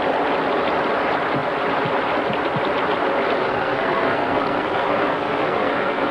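Shallow river rushing over rocks: a steady, loud wash of running water.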